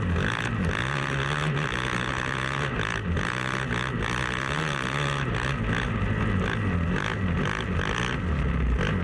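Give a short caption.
Dirt bike engine running under load on a trail, its pitch rising and falling with the throttle and gear changes.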